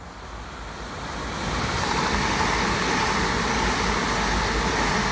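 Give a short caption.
Southern Class 377 Electrostar electric multiple unit passing at speed.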